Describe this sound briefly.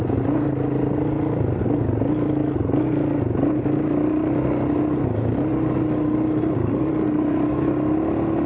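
Dual-sport motorcycle engine running on and off the throttle, its pitch rising and falling steadily.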